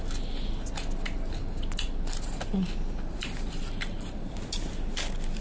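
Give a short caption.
Irregular crisp crunches and crackles of puffed rice (muri), being chewed and scooped by hand in a steel bowl.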